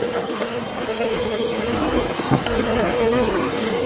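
Handling noise from a handheld camera being swung about: rustling and light knocks, with a thump about two and a half seconds in, over a steady hum.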